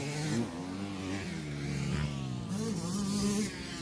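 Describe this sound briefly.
Several motocross bikes racing, their engines revving up and down with overlapping rising and falling pitches.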